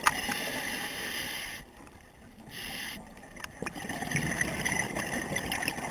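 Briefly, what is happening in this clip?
Scuba breathing underwater through a regulator.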